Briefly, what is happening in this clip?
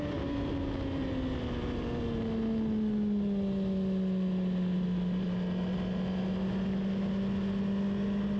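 Engine of a track-day vehicle heard on board while lapping a circuit. The revs climb.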